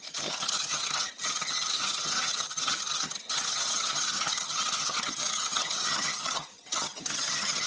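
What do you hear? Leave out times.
Wooden box hand-crank coffee grinder grinding roasted coffee beans as the crank is turned, a continuous mechanical grinding rattle.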